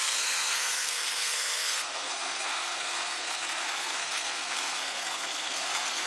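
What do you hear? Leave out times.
Workshop power tools running on steel parts.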